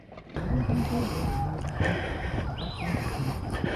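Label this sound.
voices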